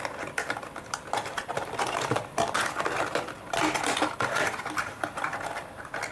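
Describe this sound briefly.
Thin plastic and paperboard being handled: irregular clicks, taps and crinkles as a plastic slime tub is packed into its cardboard box and the flaps are folded and pressed shut.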